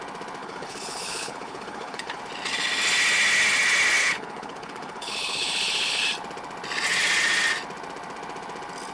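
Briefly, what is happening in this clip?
Harbor Freight roughing gouge cutting the bark off a mesquite log spinning on a wood lathe, chips flying.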